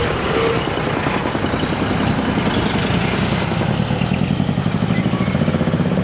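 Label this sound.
truck exhaust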